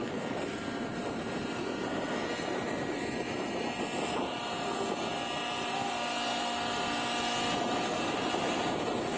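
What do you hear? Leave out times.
Thunder Tiger Raptor 90 radio-controlled helicopter in aerobatic flight, its glow-fuel two-stroke engine running at a high, steady pitch.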